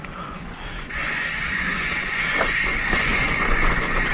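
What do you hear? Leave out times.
Mountain bike ridden over rough ground: the frame and parts rattle and click over the bumps along with tyre noise.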